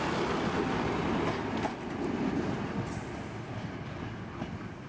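Railway passenger coaches rolling past close by, a loud steady rumble of wheels on rail, which drops suddenly about two seconds in to a much quieter, lighter rail background with a few short clicks.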